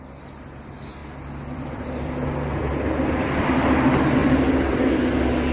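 A motor vehicle's engine running, unseen, with a low hum that grows steadily louder over the first few seconds as it approaches and then stays up.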